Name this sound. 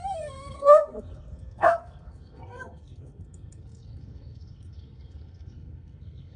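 dog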